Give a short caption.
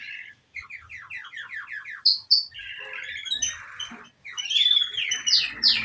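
Caged canaries singing: a run of varied chirps and whistled notes from several birds at once, with fast rolling trills of rapidly repeated notes.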